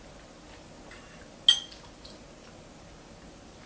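A metal spoon clinks once, sharply and briefly, against a bowl of fruit about halfway through, with a few faint ticks around it.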